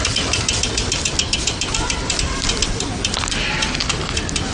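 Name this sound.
bicycle freewheel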